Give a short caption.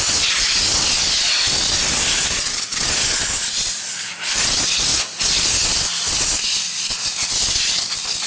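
Can of compressed air (air duster) hissing in long sprays with a few short breaks, blowing loose dust and debris off a mechanical keyboard's bare switches.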